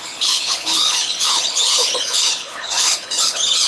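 Rainbow lorikeets screeching: short, harsh calls repeating two or three times a second.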